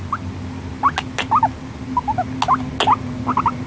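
Guinea pig making a string of short, soft rising squeaks, mixed with several sharp kissing smacks as a person kisses it over a faint steady hum.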